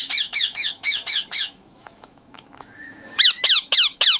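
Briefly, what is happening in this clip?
Indian ringneck parakeet squawking in two quick runs of harsh calls, each call dropping in pitch.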